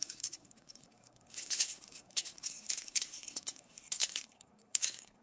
LAiguillon-sur-Mer, France - Playing with shells
On the desert beach on a stormy evening, playing with shells mounds.